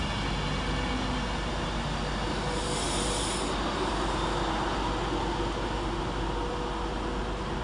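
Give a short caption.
Class 390 Pendolino electric train moving along the platform.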